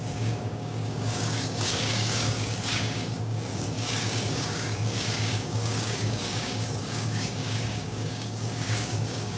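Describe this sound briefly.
Hands working thick conditioner through a section of wet, coily hair, making repeated soft rustling, smoothing strokes. A steady faint hum runs underneath.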